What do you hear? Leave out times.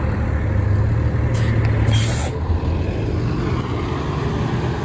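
New Flyer XD40 diesel city bus heard from inside the cabin while under way: the engine's note rises and falls as the bus pulls away and shifts gears, over steady road noise.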